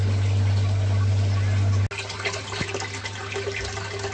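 Aquarium aeration humming steadily, with bubbling water. About two seconds in the hum drops abruptly, leaving a quieter hum under crackling, bubbling water.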